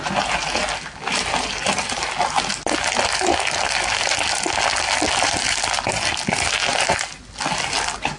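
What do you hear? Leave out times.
Hands kneading and squishing a glue slime packed with plastic sequins in a plastic bowl while thickener is worked in. The sound is a continuous, irregular stream of small crinkling clicks and crackles as the sequins rub together in the sticky slime.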